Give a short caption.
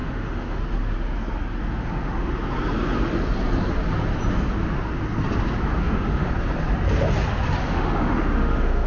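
A motor vehicle passes on the street.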